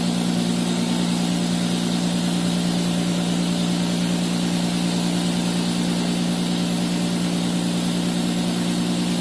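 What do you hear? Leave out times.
Cotton candy machine starting up.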